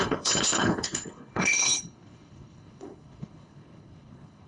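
A small hammer striking steel fence wire against a wooden block: a few sharp metallic clinks in the first two seconds, the last and longest one ringing.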